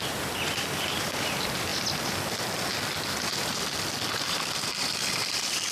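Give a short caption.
Bicycle tyres, 32 mm gravel tyres on narrow road rims, crunching over a dirt and gravel trail.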